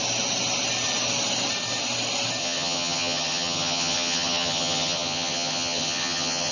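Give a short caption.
Steady hiss and hum of a running Lumenis UltraPulse fractional CO2 laser and its treatment-room equipment during a resurfacing pass, with faint short beeps repeating at even intervals.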